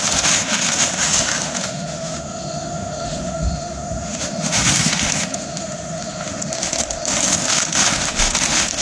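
Plastic instant-noodle packet crinkling as it is handled and torn open, in three bouts of a second or two each.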